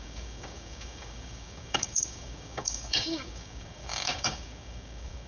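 Swing-set chains and hanger hooks clicking and clinking in short clusters about every second and a quarter, starting about two seconds in, as a child swings back and forth; one cluster has a brief squeak.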